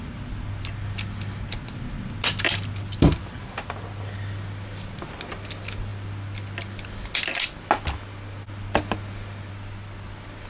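Hand-operated self-adjusting wire strippers snapping shut on a vacuum cleaner's mains cable as its insulation is stripped: a cluster of sharp clicks about two seconds in and another about seven seconds in, over a faint steady low hum.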